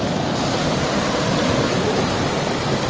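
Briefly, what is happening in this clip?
Fast river water rushing over rocks: a steady, even hiss.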